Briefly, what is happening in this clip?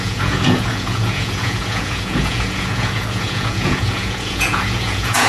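Chicken frying in oil in a pan on a gas stove, a steady sizzle.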